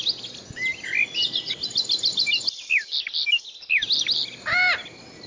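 Bird calls: quick runs of high chirps and whistles, with one louder, rising-then-falling call about four and a half seconds in.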